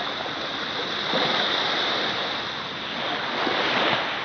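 Ocean surf washing on the shore: a steady hiss of waves that swells about one and a half seconds in and again near four seconds.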